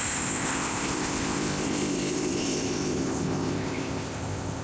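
Steady roadside traffic noise, with a motor vehicle engine growing louder around two seconds in as it passes.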